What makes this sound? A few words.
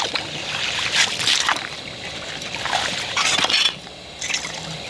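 water slosh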